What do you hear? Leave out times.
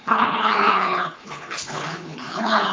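Two dogs, a Labrador mix and a coonhound puppy, play-wrestling and growling in play, in about four rough bursts.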